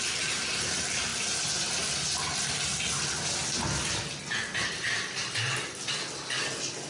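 Water running from a bathtub spout into the tub as a steady rush. About three and a half seconds in, the spout's diverter is worked and the flow breaks into uneven spurts and splashes; the water pressure is terrible.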